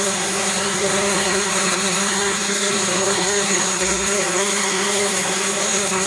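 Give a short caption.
Camera drone's propellers spinning up for takeoff.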